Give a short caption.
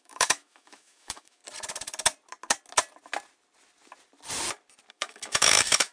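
Aviation snips cutting a plastic outlet cover plate.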